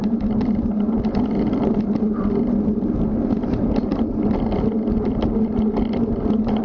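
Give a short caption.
Steady riding noise from a bicycle on a paved path, picked up by a bike-mounted camera: a constant hum of tyres rolling on concrete mixed with wind on the microphone. Frequent small clicks and rattles run through it.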